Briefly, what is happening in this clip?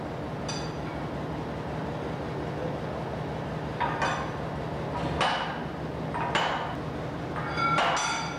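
Hammer blows on steel: about a dozen irregular strikes, each ringing briefly, over a steady low hum.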